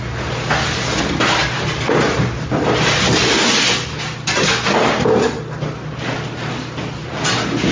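Packing being pulled out of a large cardboard box: a styrofoam block and cardboard sheets scraping and rubbing against the box, with a few sharp knocks. The loudest part is a long scrape about two and a half to three and a half seconds in.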